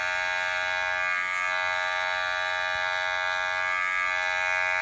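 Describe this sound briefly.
Electric pet hair clippers running with a steady buzz while trimming the fur on a cat's paw.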